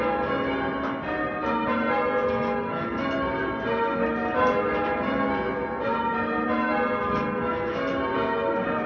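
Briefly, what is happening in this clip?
A ring of eight Taylor church bells (1898 and 1901 castings) in full-circle change ringing, the bells striking one after another in a steady, unbroken succession of rows, heard from the ringing chamber below.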